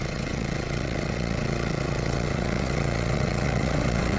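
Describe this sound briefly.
Engine of a remote-controlled zero-turn lawn mower running steadily as the mower drives and mows, its pitch shifting slightly a few times.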